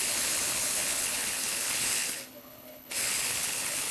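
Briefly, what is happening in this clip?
Lego Technic gearbox driven by its electric motor, the plastic gears and axles whirring steadily.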